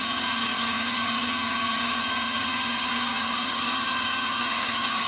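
Variable-speed Hamilton Beach motor driving a Levin 8mm jeweler's lathe, running with a steady whine. About five seconds in it is switched off and the pitch falls as the motor and spindle spin down.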